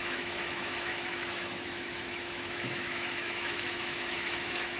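Onion-tomato masala frying in oil in a nonstick pot while it is stirred with a silicone spatula: a steady sizzle.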